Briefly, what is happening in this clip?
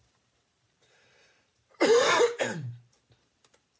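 Light scattered clicks and taps of tarot cards being handled and the deck tapped on the table.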